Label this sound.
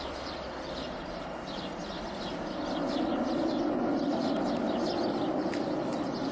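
jet airliner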